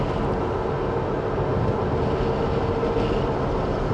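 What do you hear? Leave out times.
Car engine and road noise heard from inside the moving car.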